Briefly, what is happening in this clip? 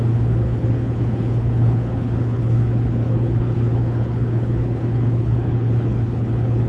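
Steady low hum and whirr of a stationary Seoul Metro Line 1 electric commuter train's onboard equipment, heard from inside the car as it stands at a station.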